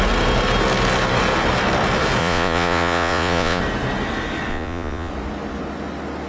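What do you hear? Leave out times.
A motor vehicle's engine running steadily as it drives across snow.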